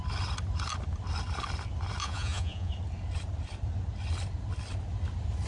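Axial SCX24 Deadbolt 1/24-scale RC crawler climbing over rocks: its tyres and chassis scrape, rasp and click against the stone. A steady low rumble runs underneath.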